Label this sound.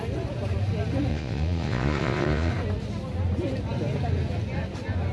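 cough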